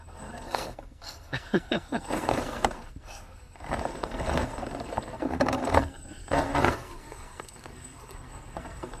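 1/10-scale Element RC Enduro Trailrunner crawler climbing a sandstone rock slowly. Its tyres scrape and crunch over rock and dry leaf litter, with irregular clicks and scrapes that come thicker about halfway through.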